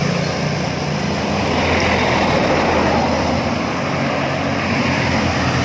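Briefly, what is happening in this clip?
Street traffic: motor vehicles passing one after another, each engine sound swelling and fading away.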